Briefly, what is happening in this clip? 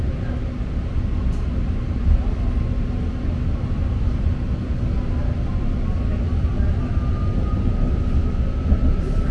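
Inside a moving BART train car: the steady low rumble of the train running on its rails, with a faint whine from the propulsion motors rising in pitch as it gathers speed.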